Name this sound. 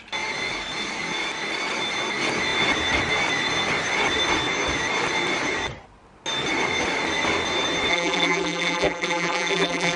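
vacuum cleaner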